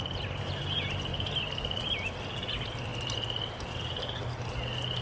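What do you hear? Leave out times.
Gentle rain falling steadily.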